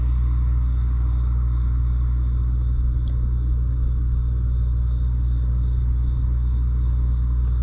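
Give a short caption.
Steady low rumble of a moving bus, engine and road noise heard from inside the cabin.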